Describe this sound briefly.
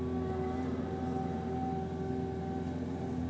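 PC200 hydraulic excavator running steadily, heard from inside its cab, with a few sharp knocks and clunks as the bucket digs the ditch.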